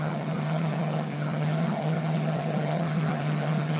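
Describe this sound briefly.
Nissan Patrol 4x4's engine revving hard in a deep mud pit: a few quick rises and falls in revs.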